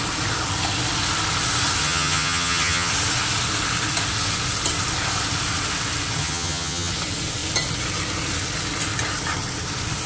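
Marinated chicken pieces and onions sizzling steadily in hot oil in a stainless steel kadai, while a spatula stirs and turns them, with a few sharp clicks of the spatula against the pan.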